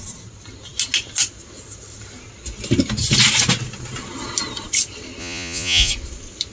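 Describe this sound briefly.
Kershaw 2032 Esteem slipjoint pocket knife being worked open and shut, its blade snapping against the double detent with sharp metallic clicks.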